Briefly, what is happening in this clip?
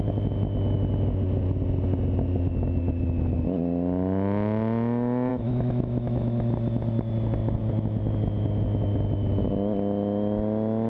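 Motorcycle engine running under way, its pitch climbing several times as it accelerates out of bends and falling back sharply as the throttle closes or the gears change.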